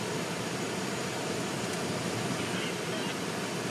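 Steady rush of air streaming past a glider's canopy, heard inside the cockpit as the glider climbs on an auto-tow.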